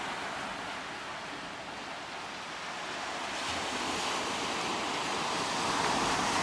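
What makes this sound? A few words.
ocean waves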